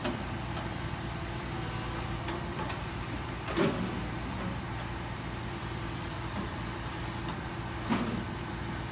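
Diesel engine of a grab lorry running steadily to power its crane, with a few metallic clanks and knocks from the crane and its clamshell grab as it swings and bites into the rubble; the loudest come about halfway through and near the end.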